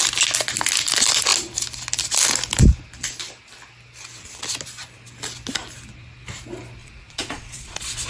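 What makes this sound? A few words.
booster pack wrapper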